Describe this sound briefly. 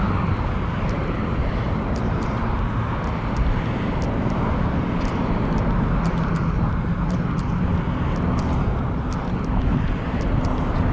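Steady low rumble of road traffic going by on a multi-lane road.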